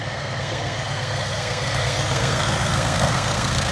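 Fokker Dr.I triplane replica's propeller engine running at low power as it lands and rolls out, with a steady low drone that grows louder as the plane nears and passes close.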